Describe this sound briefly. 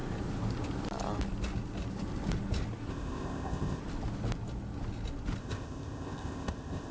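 Car driving on a road, heard from inside the cabin: a steady low rumble of engine and tyres.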